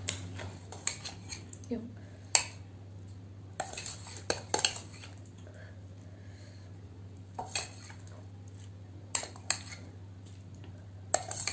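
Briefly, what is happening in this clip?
A metal spoon clinking and scraping against a stainless steel bowl and plate as curry is spooned onto rice, in scattered short clinks and taps over a low steady hum.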